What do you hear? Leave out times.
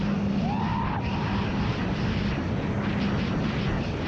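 Sea-Doo GTX 300 Limited personal watercraft running at speed, its supercharged three-cylinder engine giving a steady hum under heavy wind and water noise.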